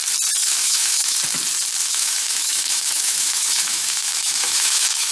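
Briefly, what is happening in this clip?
Freshly added chopped onions sizzling in hot oil in a frying pan: a steady hiss dotted with fine crackles and pops.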